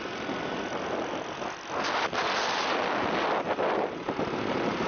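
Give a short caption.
Wind rushing over the microphone on a moving motorbike, with the bike's small engine running underneath.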